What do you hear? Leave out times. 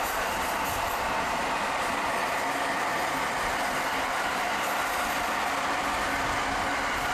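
Electric train running on the rails: wheel and track rumble with clickety-clack.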